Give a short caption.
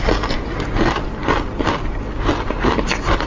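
Mouth crunching and chewing refrozen block ice coated in matcha powder, picked up close by a clip-on microphone: a dense, rapid, irregular run of cracks and crunches.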